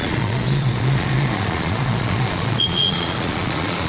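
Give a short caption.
Steady road traffic noise from passing vehicles.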